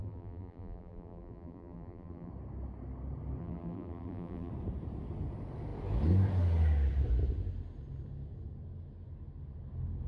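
Ford Focus ST225's turbocharged five-cylinder engine and exhaust as the car drives past. The sound builds as it approaches and is loudest as it passes about six seconds in, with the pitch dropping. It then eases off and swells again near the end.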